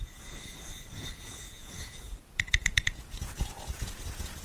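Fingertips tapping and scratching on the base of a flowerpot holding artificial flowers. A quick run of about six taps a little past halfway rings with a clear tone, with faint scratching around it.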